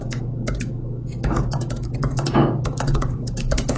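Typing on a computer keyboard: quick, irregular runs of key clicks as a line of code is entered.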